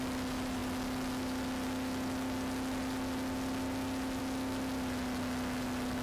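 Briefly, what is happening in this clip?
Supercharged Ford engine of a flat-bottom race boat running under way.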